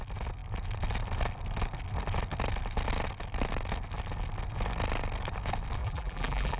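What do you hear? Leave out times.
Wind rushing over a handlebar-mounted camera's microphone on a moving road bike: a loud, steady rumble and hiss.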